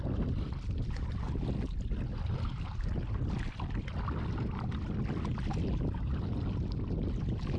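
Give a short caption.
Strong wind buffeting the action-camera microphone, a steady low rumble, with water splashing and lapping against a plastic sit-on-top kayak as it is paddled over choppy water.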